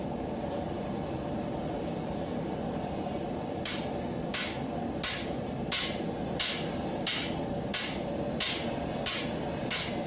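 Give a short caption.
A gas forge burner runs steadily.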